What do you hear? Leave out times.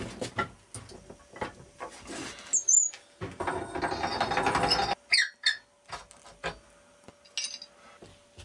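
Knocks and clatter of a push lawnmower being handled and set on a wooden workbench.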